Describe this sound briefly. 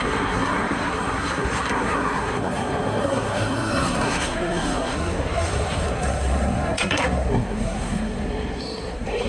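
Outdoor street noise picked up by a hand-held phone while walking: a steady low rumble of wind on the microphone, with traffic in the background.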